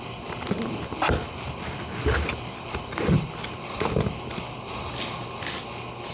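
Handling sounds while sorting trading cards: a sharp knock about a second in, then several softer knocks and rustles.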